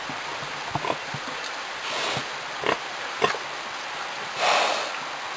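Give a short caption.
A sow and her newborn piglets nursing.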